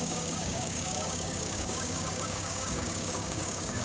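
Steady car-meet noise: a car engine idling with a low, even drone, under indistinct voices.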